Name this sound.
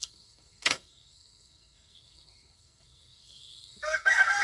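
rooster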